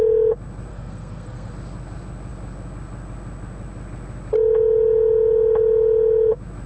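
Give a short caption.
Telephone ringback tone.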